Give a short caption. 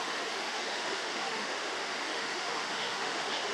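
Steady rush of a tall plunge waterfall, water falling and splashing continuously.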